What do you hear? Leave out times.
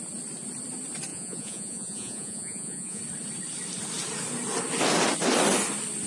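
A steady, high-pitched drone of insects in the grass.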